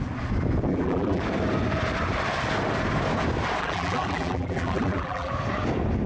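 Nissan 200SX S13's turbocharged CA18DET four-cylinder running hard as the car slides through a corner, with tyre noise and wind buffeting the microphone.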